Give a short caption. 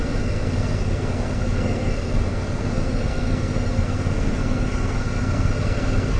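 Royal Enfield Super Meteor 650's parallel-twin engine running at a steady cruise, with wind rumble on the microphone.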